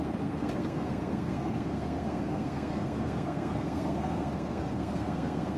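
Airliner cabin noise in flight: a steady, even low drone of engines and rushing air.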